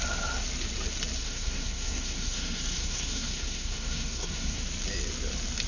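Sausage and vegetables sizzling in a frying pan, a steady hiss, over a steady low hum, with a few faint clicks of the tongs.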